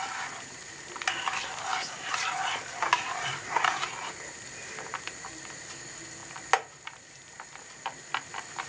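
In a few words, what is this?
spoon stirring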